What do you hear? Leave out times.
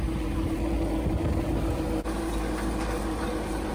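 Engine of a John Deere farm vehicle running steadily while driving, a loud low sound holding one steady pitch.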